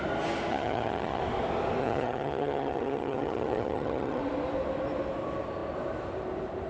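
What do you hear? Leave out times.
A subway train running in the tunnel out of sight, with a steady rumble of wheels on rails.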